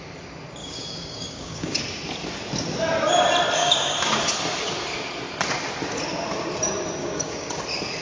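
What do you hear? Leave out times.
Badminton doubles play in an echoing sports hall: repeated sharp racket strikes on the shuttlecock at irregular intervals through rallies, with players' voices in between.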